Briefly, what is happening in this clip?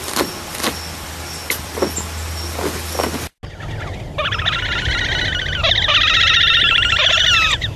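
A string of animal sounds. First comes a rapid run of clicks from a Hispaniolan solenodon.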